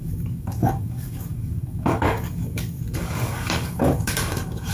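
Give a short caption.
Handling noise from the metal chassis of a Technics SU-8044 stereo amplifier being turned and shifted on a workbench: a few sharp metallic knocks and clatters.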